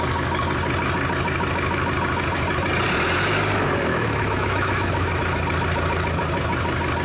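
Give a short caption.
Rakovica 65 tractor's diesel engine being cold-started in sub-zero temperatures after standing for a month.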